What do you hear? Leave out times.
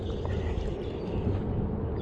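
Steady low rumble of wind on the microphone out on open water, with a couple of faint clicks.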